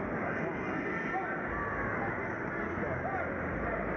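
Boxing crowd noise: many spectators shouting and chattering at once, a dense, steady din with single voices rising out of it now and then.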